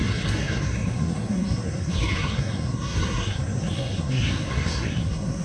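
Outdoor background noise: a steady low rumble with faint, short high-pitched calls every second or so.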